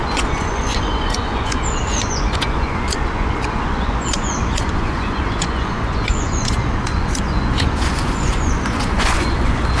poplar tree, river drava, melje - bark
Malečnik, Slovenia, 6 April 2014, ~15:00